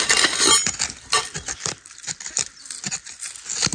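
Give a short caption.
Small metal trowel digging and scraping through dry, gravelly soil, with loose grit spraying and stones clicking against the blade.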